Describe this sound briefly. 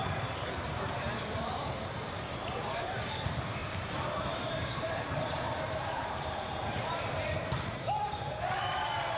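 Echoing din of a large indoor volleyball hall: many voices talking at once, with volleyballs being struck and bouncing on the hard courts.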